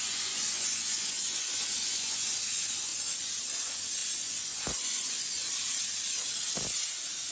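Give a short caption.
Steam wash machine's spray lance jetting steam, a loud continuous hiss.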